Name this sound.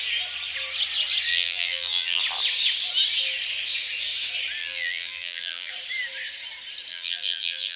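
birds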